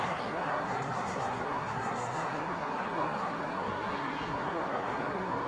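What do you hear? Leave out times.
Small birds chirping in short repeated phrases over a steady rushing noise that holds level throughout.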